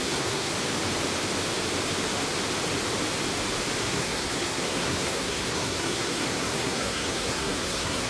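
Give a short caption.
Havasu Falls and the small travertine cascades below it, rushing water making a loud, steady roar.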